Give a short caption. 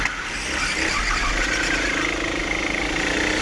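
Hire go-kart engine heard from on board, its revs rising and falling through the corners and dropping off briefly several times as the driver lifts, with a steady high whine over it.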